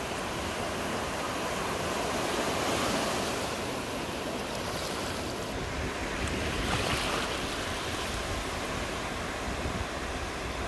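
Ocean surf: the steady rush of small waves breaking and washing through shallow water, swelling a little about three and seven seconds in.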